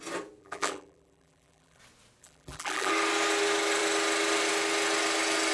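Cordless drill with a dull step bit (unibit) boring through the tough steel of an outdoor-rated transfer switch enclosure. It is a steady motor whine under a grinding hiss that starts suddenly about halfway through and keeps going.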